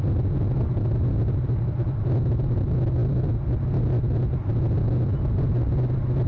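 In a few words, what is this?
rumble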